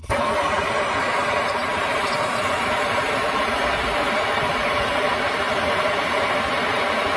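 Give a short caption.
Clicks and scrapes as a copper tee fitting is worked onto copper pipe by hand.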